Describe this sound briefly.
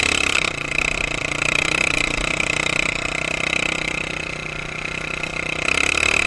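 Sport ATV engine heard from on board under riding, revving up and down with the throttle, the sound dropping briefly several times as the throttle is let off, and the other quads' engines running close by.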